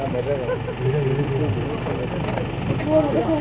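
Low murmur of several people talking quietly over a steady background rumble.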